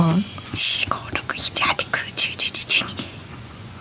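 A voice trails off, then a man whispers under his breath, counting through a sum in his head; it fades to near silence near the end.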